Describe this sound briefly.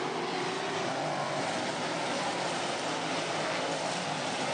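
A field of USAC sprint cars racing on a dirt oval, their V8 engines making a loud, unbroken drone. The pitch rises and falls as the pack sweeps around the track past the listener.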